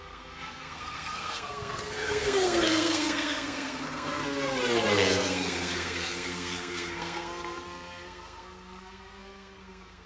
Lillingstone Dayrell with Luffield Abbey, UK - British Motorcycle Grand Prix 2016 ... mot grand prix ...
Moto grand Prix ... Free practice one ... International Pit Straight ... Silverstone ... open lavaliers on T bar ...
Towcester, UK